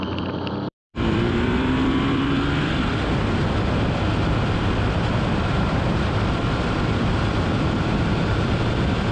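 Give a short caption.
Motorcycle being ridden at speed: engine running under heavy wind and road noise, its pitch rising steadily in places as it accelerates.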